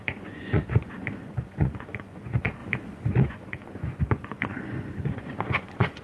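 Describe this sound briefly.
Hand lino-cutting gouge carving into a sheet of lino: faint, irregular short scrapes and clicks as the blade is pushed through the surface, stroke after stroke.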